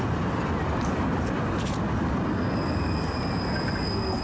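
71-931M "Vityaz-Moscow" low-floor tram running on the rails with a steady rumble. A thin, steady high whine joins about two and a half seconds in.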